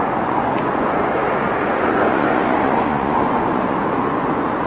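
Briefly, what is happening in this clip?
Steady road-traffic noise.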